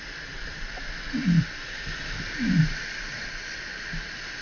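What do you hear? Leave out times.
Whitewater rapids rushing as a steady hiss around a paddle raft. Three short, low sounds that drop in pitch come through.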